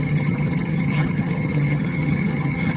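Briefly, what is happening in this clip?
Steady low rumble of wind and road vibration picked up by a handlebar-mounted camera on a road bike rolling slowly.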